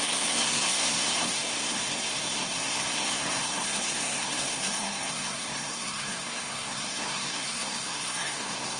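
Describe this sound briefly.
Tractor towing a gang of cylinder (reel) mowers across grass.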